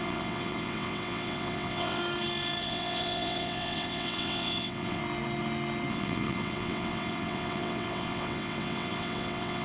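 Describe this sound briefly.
CNC router spindle running steadily with a constant whine while a small cutter machines holes in a brass plate.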